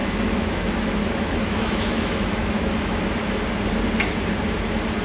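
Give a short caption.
Steady hum and rush of an air-handling fan.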